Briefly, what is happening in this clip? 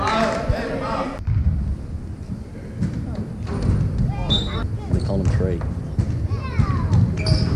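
A basketball dribbled on a hardwood gym floor, bouncing repeatedly in a reverberant gymnasium, with spectators' voices chattering over it.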